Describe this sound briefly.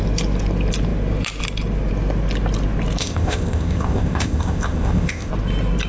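Close-up eating of braised sea snails: wet chewing and sucking of the snail meat, with many sharp clicks as the shells are handled and pried, over a steady low hum.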